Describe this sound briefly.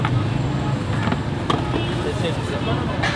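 Steady low rumble of road traffic with a few sharp clinks of steel serving utensils.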